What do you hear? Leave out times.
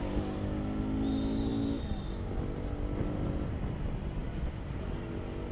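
Bajaj Pulsar NS200's single-cylinder engine running while riding in traffic, over wind and road rumble.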